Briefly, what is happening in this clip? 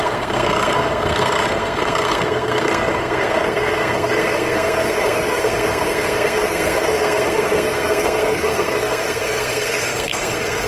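Benchtop drill press running steadily as a DeWalt multi-step cobalt bit cuts into half-inch AR500 hardened steel plate under steady downward force.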